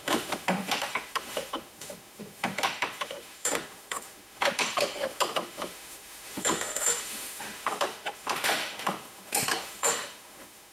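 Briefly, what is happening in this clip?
Metal hand tools working on an Arctic Cat snowmobile's steering post and linkage: irregular metal clicks, clinks and ratchet-like clicking throughout.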